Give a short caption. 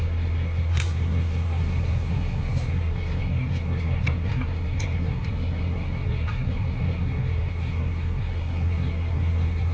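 A steady low hum, with a few light clicks and taps from hands working on parts at the top of the snowmobile's engine.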